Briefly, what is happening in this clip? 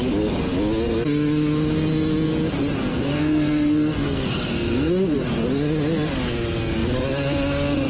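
Suzuki RM250 two-stroke dirt bike engine, ridden hard: its pitch climbs and drops again and again as the rider opens and shuts the throttle and shifts through the gears.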